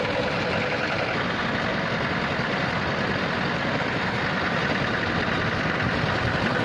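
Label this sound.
flap gate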